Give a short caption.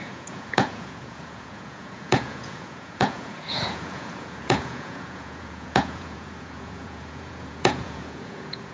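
Computer mouse clicks.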